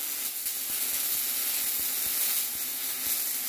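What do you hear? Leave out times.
MIG welding arc on steel: a steady, frying-bacon sizzle peppered with irregular crackles and pops as the wire feeds into the weld puddle.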